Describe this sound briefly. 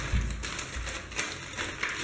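Plastic courier mailer bag crinkling and rustling as it is torn open by hand and a box is pulled out of it, with a few soft low bumps of handling.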